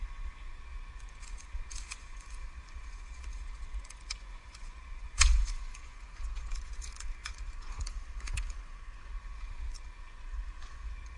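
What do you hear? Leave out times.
Tree climber's rope and climbing hardware clinking and rattling in short scattered clicks.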